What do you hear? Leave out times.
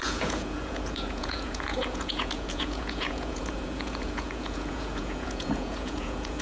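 Tabby kitten chewing wet cat food chunks from a plate.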